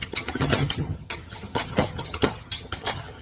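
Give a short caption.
A cat scrabbling and knocking against wooden kitchen cabinet doors and a microwave while it climbs.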